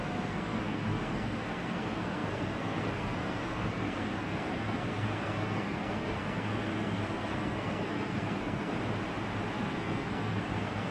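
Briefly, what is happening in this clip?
Steady rushing air noise from a running paint drying oven for screen-printed glass, its blowers and conveyor running, with a faint high-pitched whine over it.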